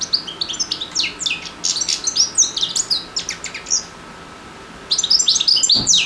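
Six-month-old European goldfinch singing in its cage: two bursts of quick, high twittering notes, a long one and then a shorter one about a second later.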